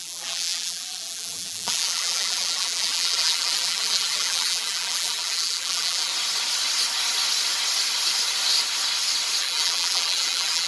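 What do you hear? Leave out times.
Velt Cut 60 plasma cutter's hand torch cutting steel at about 35 amps: the arc strikes suddenly and gives a loud, steady hiss.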